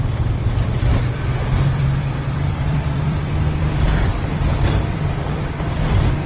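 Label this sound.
car engine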